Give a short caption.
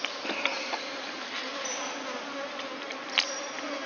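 Steady buzz of insects, with short high chirps now and then and a few sharp clicks.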